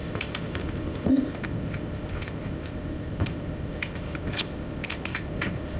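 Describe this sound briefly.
Light scattered clicks and taps of plastic and metal keyboard parts being handled and fitted together.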